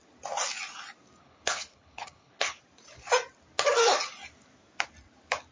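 Spoon scraping and knocking against a metal pan while stirring a thick mash of boiled chicken and chana dal with spices, in a string of irregular scrapes and clinks.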